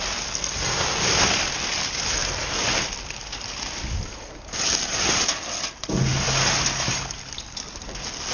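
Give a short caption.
Plastic bags and bubble wrap rustling and crinkling in irregular swells as hands rummage through them in a bin.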